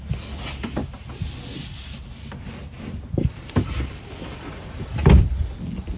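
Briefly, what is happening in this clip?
Knocks, bumps and rustling from handling a trailer's lift-up bed platform and its under-bed storage.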